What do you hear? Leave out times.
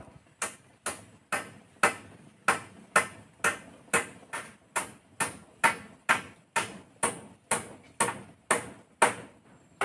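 Hammer nailing bamboo and wooden poles onto a pole-frame shelter.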